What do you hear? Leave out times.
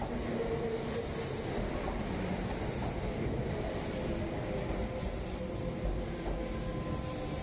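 Electric trains at a station platform.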